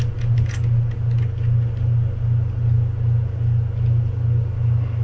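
A low background hum swelling about three times a second, with a few light metallic clicks in the first second and a half as small metal handle parts of the Penn International 20 reel are handled and fitted onto the handle shaft.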